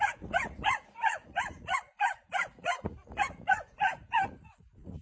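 Belgian Malinois puppy barking in a rapid run of about fifteen high, yappy barks, about three a second, that stop about four seconds in.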